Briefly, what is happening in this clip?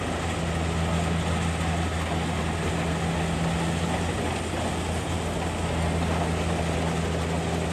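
Kubota combine harvester's diesel engine running steadily while harvesting: a low, even engine drone with a broad mechanical clatter over it.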